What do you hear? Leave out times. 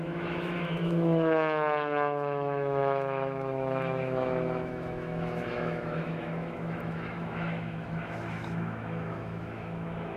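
Extra 300 aerobatic planes' piston engines and propellers droning overhead, with more than one aircraft heard at once.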